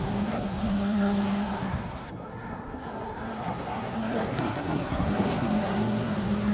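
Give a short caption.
Racing jet ski engines running at speed across the water.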